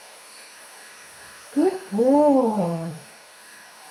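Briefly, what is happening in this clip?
Cordless electric pet clippers running with a steady buzz as they cut through a Persian cat's matted, pelted coat.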